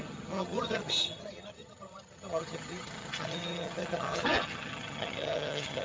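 A man speaking Marathi outdoors, with road traffic and a vehicle engine running behind him, and a brief high-pitched sound about a second in.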